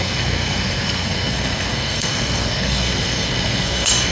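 Golf balls struck by clubs on a driving range: a faint crisp click about two seconds in, then a louder, sharper club-on-ball crack about four seconds in.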